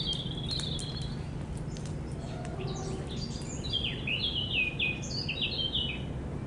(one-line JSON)
{"title": "Saint-Pierre-de-Curtille, France - Rivage", "date": "2019-06-16 16:15:00", "description": "Sur le rivage de la côte sauvage du lac du Bourget, fauvette, rouge-gorge, bateaux, bruits de circulation sur la rive Est, trains....", "latitude": "45.75", "longitude": "5.84", "altitude": "255", "timezone": "Europe/Paris"}